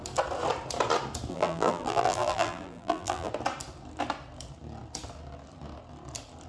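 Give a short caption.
Beyblade spinning tops whirring in a plastic stadium, with many irregular clicks and clacks as they strike each other and the walls.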